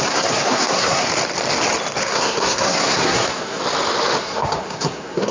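Plastic packaging bag crinkling and rustling as it is handled. A few light clicks come near the end.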